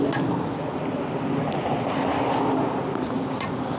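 Tennis balls being hit and bouncing on a hard court: a handful of short, sharp pops, the crispest about a third of a second in and again just before the end. A steady low hum lies underneath.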